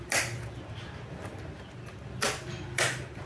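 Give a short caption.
Sharp plastic clicks from a Dell laptop being handled as its keyboard is pressed back into place.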